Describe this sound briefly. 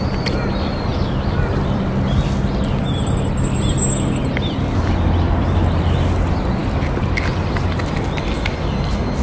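Light handling of a paper filter bag and seeds over a steady outdoor background, with a few sharp clicks.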